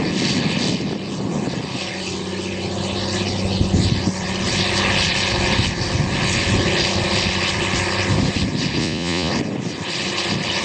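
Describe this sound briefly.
Cat Challenger MT765C rubber-tracked tractor's diesel engine working steadily under load as it pulls a Väderstad Carrier disc cultivator through the soil, with a rushing noise from the discs and tracks.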